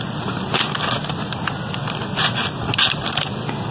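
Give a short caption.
A polka-dot gift baggie crinkling in scattered sharp crackles as hands work at untying its knotted tie.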